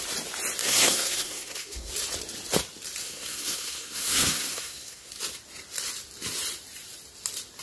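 Footsteps in rubber boots crunching through dry leaf litter and brushing past undergrowth, an irregular rustle about once a second.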